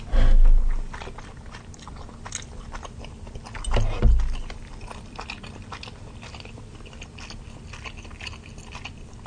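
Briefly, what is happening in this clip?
Close-miked chewing of chewy Korean rice cakes (tteokbokki) with melted cheese and egg, with wet mouth clicks throughout.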